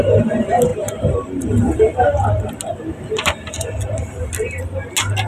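Clear plastic protective film being handled over a phone's glass back: a scatter of faint sharp clicks and crackles, the loudest a little after five seconds in, over a low steady hum.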